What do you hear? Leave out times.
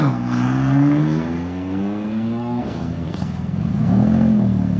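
Supercar engine accelerating hard through the gears: its pitch climbs.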